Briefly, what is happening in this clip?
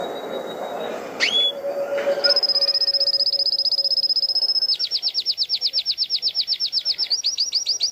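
Caged canary singing: a high trill, a quick rising note, a long steady whistled note.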